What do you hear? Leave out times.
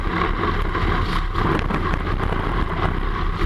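Snowboard sliding and carving over packed snow: a steady scraping hiss from the board with wind rushing over the microphone, and now and then a short knock as the board hits bumps.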